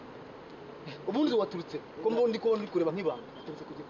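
A man's voice speaking a few short phrases, starting about a second in after a quieter opening.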